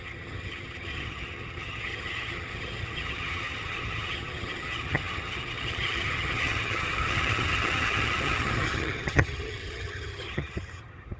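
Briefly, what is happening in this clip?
Longboard wheels rolling steadily down an asphalt road while a strong head wind buffets the microphone with a low rumble.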